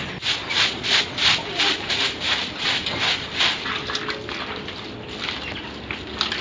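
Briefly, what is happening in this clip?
Wet cotton cloth rubbed by hand over fresh clay plaster, spreading a mud slurry over a mud wall and floor.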